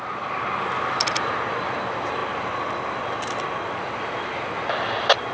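Steady distant drone of a GE ES44DC diesel locomotive hauling a train of passenger cars, rising over the first second and then holding even. A few faint clicks and one sharp click come near the end.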